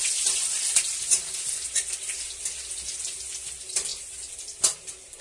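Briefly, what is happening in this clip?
Hot oil sizzling in a steel kadai as spices fry.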